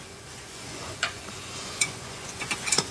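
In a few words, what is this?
tableware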